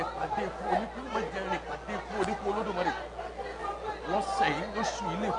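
People talking, more than one voice, over a low steady hum, with one sharp click about two and a half seconds in.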